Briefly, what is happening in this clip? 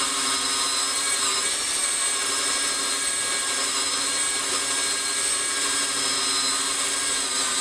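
Cordless drill running steadily as it bores a hole into a wooden panel, a steady motor whine over the hiss of the bit cutting wood.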